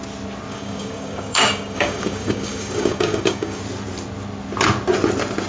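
Hands lifting, stretching and patting down a thin oiled sheet of paratha dough on a wooden board: soft sticky slaps and rustles in two spells, with a sharp knock about one and a half seconds in and a click near the end.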